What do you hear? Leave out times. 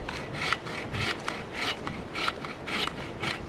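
Bow saw cutting a branch held on a log.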